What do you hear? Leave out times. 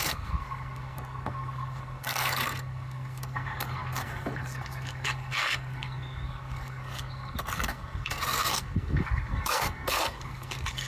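Steel brick jointer scraping along fresh mortar joints between bricks, in a series of short, irregular strokes.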